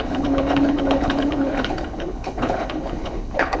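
Bernina electric sewing machine stitching a short straight seam. It runs with a steady hum for about two seconds, then stops, followed by a few light clicks.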